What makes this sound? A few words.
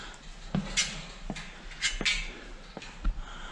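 footsteps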